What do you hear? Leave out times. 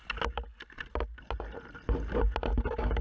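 Scuba diver breathing through a regulator underwater: bursts of exhaled bubbles crackling and rumbling past the camera, with several hissing breaths in between.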